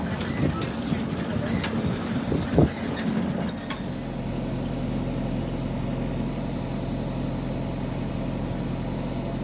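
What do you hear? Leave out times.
Fendt 311 Vario tractor engine running at a steady, held engine speed while it pulls a potato harvester, together with the harvester's machinery.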